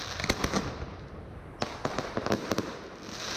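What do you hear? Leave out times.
Fireworks display: rapid, repeated bangs of shells and bursts firing and exploding.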